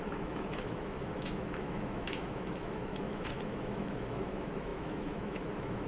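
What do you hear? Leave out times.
Outer wrapper and inner foil of a Galaxy crispy chocolate bar crinkling and tearing as fingers peel them open.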